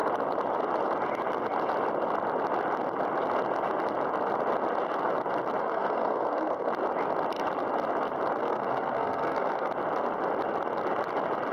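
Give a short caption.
Steady rushing noise of wind and choppy water around a kayak on open water, with no pause or change.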